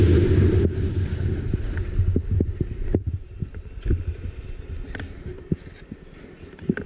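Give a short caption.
Wind rushing over the camera microphone and skis running over packed snow on a fast downhill run.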